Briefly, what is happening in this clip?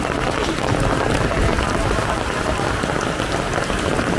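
Steady rain falling on a wet street, with many small drop ticks.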